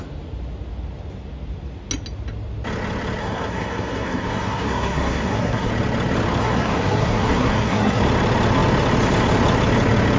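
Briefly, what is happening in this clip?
Metal clinks and taps of a spanner on hydraulic fittings as a pressure gauge test hose is connected.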